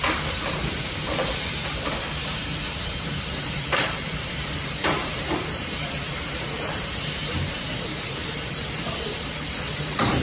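C12 66 steam locomotive standing with a steady hiss of escaping steam. Three short sharp knocks stand out, about three and a half, four and a half and nine and a half seconds in.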